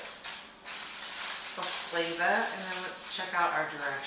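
Thin plastic packet crinkling as it is handled, followed by a person talking.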